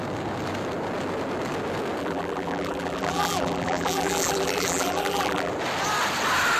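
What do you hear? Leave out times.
Steady rushing wind noise on the microphone of a phone filming from a moving motorbike.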